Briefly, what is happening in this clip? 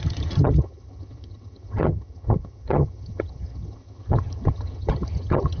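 Thick goulash simmering in a kettle cauldron.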